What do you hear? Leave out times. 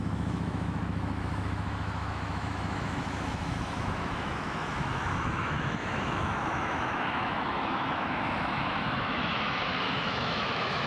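Jet airliners on final approach. The engine noise of one fades steadily.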